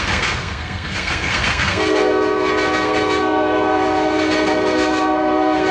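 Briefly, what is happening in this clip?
Freight train rolling past with steady wheel-on-rail noise.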